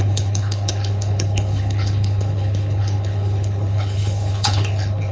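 Light ticks and clicks of a glass spice jar being handled as turmeric is sprinkled into a bowl of beaten eggs, with one sharper click near the end, over a steady low hum.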